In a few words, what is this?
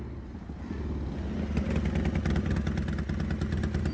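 motorcycle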